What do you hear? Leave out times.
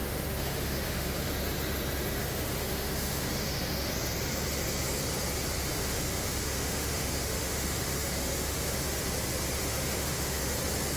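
Airbus H125 (AS350 B3 Ecureuil) single-turbine helicopter in cruise flight, heard from inside the cabin: a loud, steady low drone of the main rotor and Arriel 2B turboshaft engine.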